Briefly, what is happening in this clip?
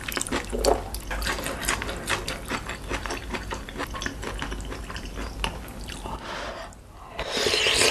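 Close-miked wet chewing and mouth sounds of a person eating saucy kimchi-tuna rice: a dense run of small clicks and smacks.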